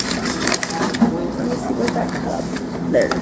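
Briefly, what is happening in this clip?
Rustling and small clicks of a paper flour bag being handled over a mixing bowl, over a steady low hum, with faint voices in the background.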